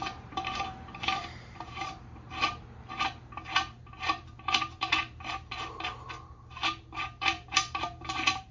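Ratchet wrench clicking in short runs as bolts are run in, each click ringing briefly.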